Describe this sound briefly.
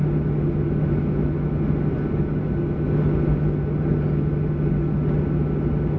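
Steady low drone with a faint whine inside the cabin of a parked Boeing 737-800 before engine start: the air-conditioning fed by the auxiliary power unit.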